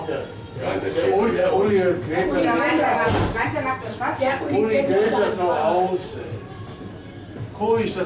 herne-horsthausen - an der stadtgrenze
an der stadtgrenze
18 December 2009, 20:35